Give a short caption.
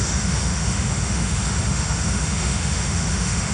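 Insects chirping.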